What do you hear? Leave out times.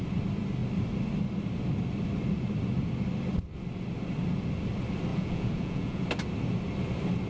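Boeing 767-300ER's takeoff roll heard from inside the cockpit: a steady low rumble of the engines at takeoff power and the wheels on the runway.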